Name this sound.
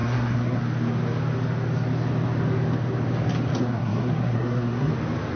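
elevator pump motor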